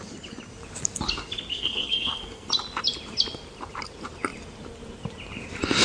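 Small birds chirping, with a quick trill of repeated notes about a second in. Close by are soft clicks of a spoon and chewing, and a short breathy rustle near the end.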